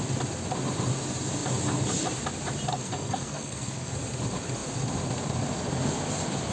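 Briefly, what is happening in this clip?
Water jet from a hose nozzle hissing and spattering against a scooter's plastic bodywork, over a steady low motor hum.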